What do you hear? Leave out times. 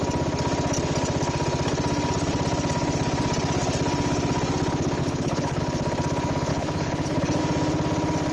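Craftsman riding lawn mower's engine running under way off-road.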